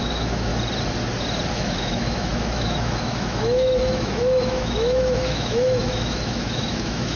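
Nature-sound audio feedback from the FocusBand EEG headband app: a cricket chirping steadily and regularly, with an owl hooting four times in quick succession about halfway through.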